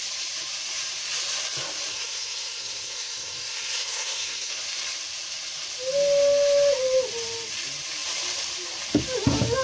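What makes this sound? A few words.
frying rice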